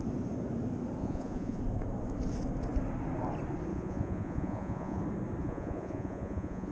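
Steady low rumble of wind buffeting the microphone, with a few small knocks one and a half to two and a half seconds in.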